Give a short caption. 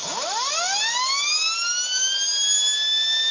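DIY turbocharger-based gas turbine jet engine spinning up on a start attempt that fails to light.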